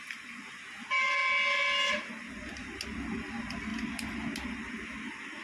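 A vehicle horn honks once, a steady buzzy tone lasting about a second, loud over the shop's room sound. A low rumble follows, and a few small clicks come from the plastic phone parts being handled.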